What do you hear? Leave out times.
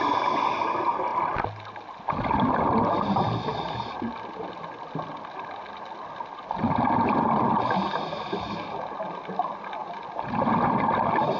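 A scuba diver breathing through a regulator, heard underwater: gurgling bursts of exhaled bubbles.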